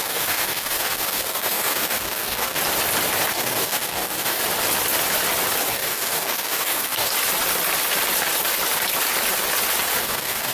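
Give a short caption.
Steady rain: an even hiss with scattered sharp drop ticks.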